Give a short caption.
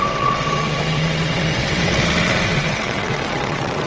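A car drives past on a wet city street.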